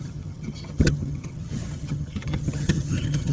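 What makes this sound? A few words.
power screwdriver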